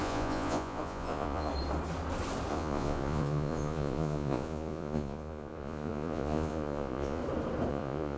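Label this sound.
metro train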